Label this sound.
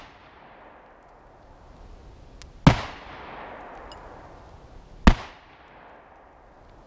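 shotgun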